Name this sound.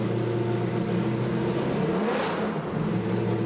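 race car engine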